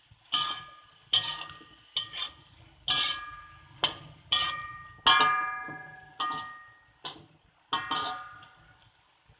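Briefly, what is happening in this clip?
Metal spatula scraping and knocking against a wok during stir-frying, about fourteen ringing clangs at an uneven pace.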